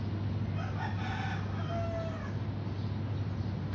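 A rooster crowing faintly about a second in, over a steady low hum and background noise.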